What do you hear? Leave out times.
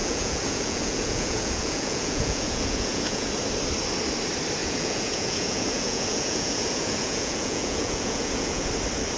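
Waterfall and stream water rushing with a steady, unbroken noise.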